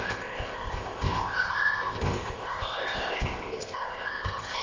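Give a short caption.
A basketball being dribbled and bouncing on a hardwood gym floor during a game, with repeated knocks. Players and onlookers call out, and the sound echoes around the large hall.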